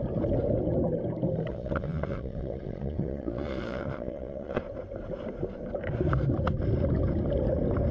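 Underwater sound picked up by a camera during a scuba dive: a steady low rumble of water noise with small clicks and crackles, and a short hiss of scuba exhaust bubbles about three and a half seconds in and again, more faintly, near the end.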